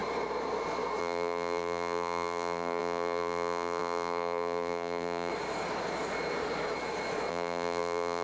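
Ruwac FRV100 air-powered single-venturi vacuum running steadily, a continuous rush of air with a few steady whistling tones over it, as its floor tool sucks up starch and bentonite powder.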